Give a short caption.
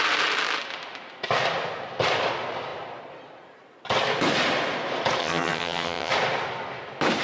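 Aerial firework shells bursting one after another.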